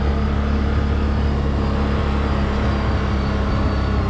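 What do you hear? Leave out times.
Can-Am Outlander 800 Max XT ATV's V-twin engine running steadily as the quad is ridden.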